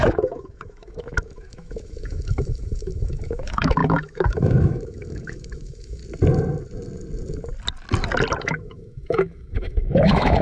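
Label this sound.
water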